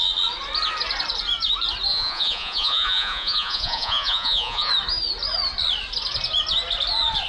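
Many small birds chirping and singing at once: a dense, unbroken stream of quick high chirps and twitters, with some lower calls mixed in.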